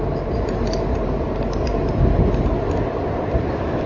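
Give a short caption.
Steady rolling and wind noise from a RadMini electric fat-tyre bike riding along a concrete sidewalk at about 10 mph, with scattered light clicks and ticks.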